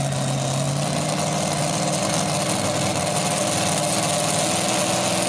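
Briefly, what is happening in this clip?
Supercharged engine of a mini pulling tractor held at a steady rumble on the line, its revs stepping up a few times.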